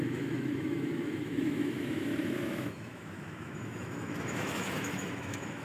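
Street traffic noise: a steady engine hum that drops off abruptly about two and a half seconds in, then a vehicle passing by that swells and fades.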